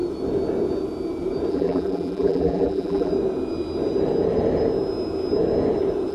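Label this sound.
turbojet engine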